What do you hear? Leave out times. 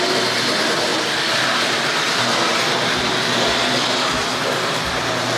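Tri-ang R.555 Blue Pullman model train running on a 00-gauge layout: the motor bogie's steady whir with its ribbed wheels rattling on the track, a racket.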